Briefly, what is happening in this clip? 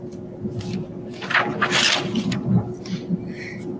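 Paper and dry leaves being handled on a tabletop.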